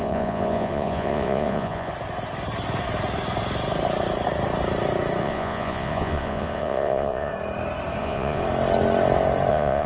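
Motorcycle engine running steadily while riding along a road, getting louder near the end.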